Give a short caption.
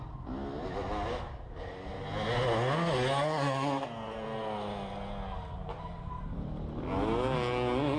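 Off-road motorcycle engines revving and dropping back, their pitch rising and falling, loudest in three spells.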